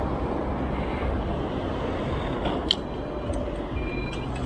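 Steady city road traffic and riding noise heard from a moving bicycle, mostly low rumble, with a sharp click about two and a half seconds in.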